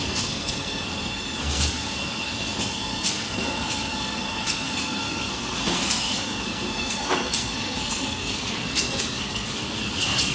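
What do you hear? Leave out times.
Tissue paper rewinding and printing line running: a steady mechanical hum of rollers and drives with a high whine.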